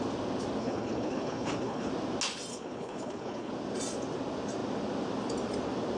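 Steel banding strap clinking against the rolls of a hand-cranked slip roller as it is cranked through and curled, with light metallic clicks and one sharp clank about two seconds in, over steady background noise.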